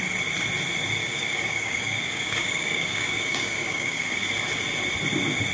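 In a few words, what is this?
background noise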